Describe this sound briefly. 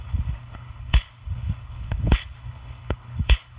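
PEL 609 electric fence charger's high-voltage pulses arcing from a test wire held in pliers to its output terminal.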